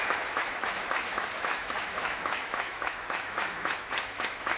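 Small audience applauding, with single hand claps standing out, loudest at the very start.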